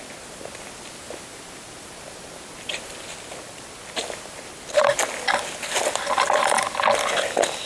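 Footsteps crunching on dry leaves and twigs on a dirt trail: a run of irregular crackling steps begins about four and a half seconds in.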